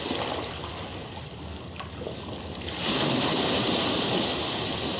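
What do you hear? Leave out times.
Rushing water ambience, a steady wash of noise that swells and ebbs, with four louder surges.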